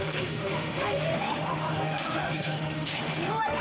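Fried rice sizzling on a steel teppanyaki griddle while metal spatulas stir and scrape it, with a few sharp clicks of spatula on steel, under the chatter of diners.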